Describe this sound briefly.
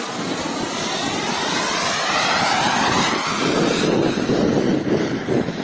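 Fighter jet engine noise as the aircraft passes overhead in a display manoeuvre: a loud, rushing jet sound with sweeping shifts in pitch.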